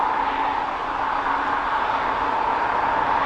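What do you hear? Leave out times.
Steady jet engine noise from airliners across the airfield: an even rushing sound with a faint low hum beneath it.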